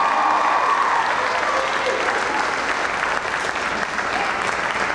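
Theatre audience clapping steadily, a dense crowd applause, with a voice calling out over it in a long held note for about the first second and a half.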